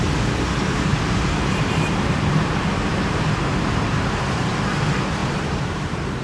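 C-2 Greyhound's twin Allison T56 turboprop engines and propellers droning steadily at taxi power, with a constant low hum.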